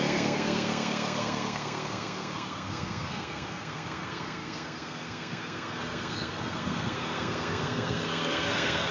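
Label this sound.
vehicle engine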